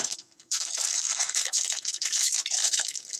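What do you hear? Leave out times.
Foil wrapper of a sealed trading-card pack crinkling and being torn open by hand, in several bursts of rustle and tearing with short pauses.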